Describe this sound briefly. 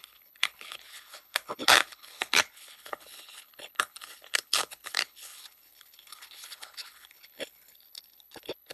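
Close-up sounds of paper and stickers being handled in journal decorating: rustling, rubbing and peeling.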